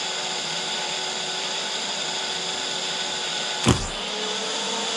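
Steady hiss of a scratch-start TIG arc run from a DC stick welder, welding steel angle. About four seconds in the arc is broken with one sharp crack as the torch is lifted, and a fainter steady hum carries on.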